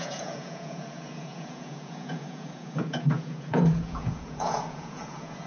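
Ale being drawn from a hand-pulled beer engine into a pint glass, with beer splashing into the glass as the pump handle is pulled. A few sharp knocks and glass clinks sound a few seconds in.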